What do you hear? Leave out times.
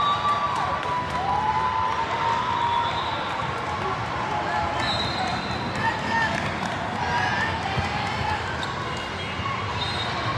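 Volleyball being played in a large echoing hall: ball hits and bounces thumping now and then amid steady chatter and shouts from players and spectators.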